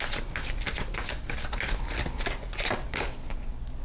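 A tarot deck shuffled by hand: a quick, irregular run of cards slapping and flicking against each other that stops shortly before the end.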